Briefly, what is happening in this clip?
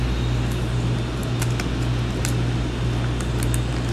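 Steady low room hum with a few faint clicks of trading cards being handled.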